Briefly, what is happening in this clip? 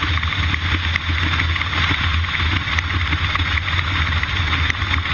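Steady engine noise with a constant low hum under an even hiss. The pitch stays level throughout, with no revving.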